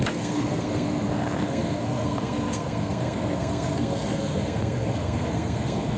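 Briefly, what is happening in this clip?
Steady road and engine noise inside a moving coach bus's cabin, with a low hum.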